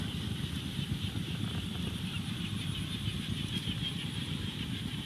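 Open wood fire burning, with faint crackles and pops, over a steady outdoor background hiss.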